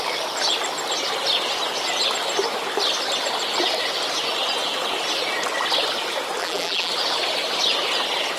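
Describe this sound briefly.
Several songbirds chirping and singing over one another, a dense, constant twittering of short high notes and trills, over a steady background rush.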